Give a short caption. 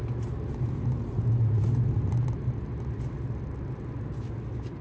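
Car driving at steady speed on a paved road, heard from inside the cabin: a steady low rumble of tyres and engine.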